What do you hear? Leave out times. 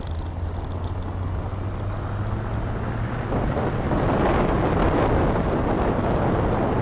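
Motorcycle engine running under way with heavy wind noise on the microphone.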